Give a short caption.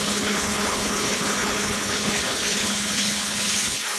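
Mattei ERC 1022L 30 hp rotary vane air compressor starting up.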